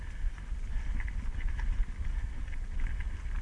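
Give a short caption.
Mountain bike riding over a stony dirt track: a steady low rumble of wind on the camera's microphone, with tyres crunching over gravel and scattered clicks and rattles from the bike.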